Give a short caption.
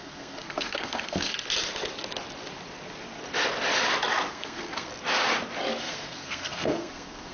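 Packaging being handled during an unboxing: plastic wrapping crinkles in short irregular bursts against cardboard.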